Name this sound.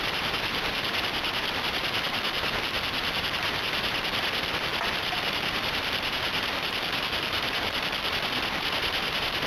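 room tone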